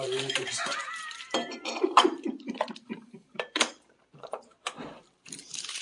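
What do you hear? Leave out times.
Candy clattering and clinking against a clear candy jar as it is scooped out by hand, in many short rattles with stretches of rustling, and a voice briefly early on.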